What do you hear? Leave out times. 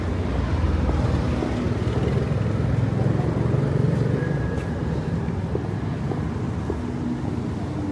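City street traffic.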